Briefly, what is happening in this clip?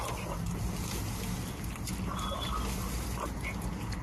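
Chewing and handling of fried chicken nuggets inside a car cabin over a steady low hum, with a few short, faint high-pitched sounds.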